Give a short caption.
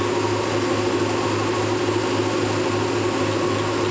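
JCB backhoe loader's diesel engine running steadily as its hydraulic arm and bucket dig out soil.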